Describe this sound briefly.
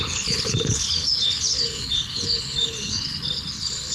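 Water from an outdoor tap splashing into a plastic bottle in a few short bursts as the tap is opened briefly and shut again, topping the bottle up to a marked line.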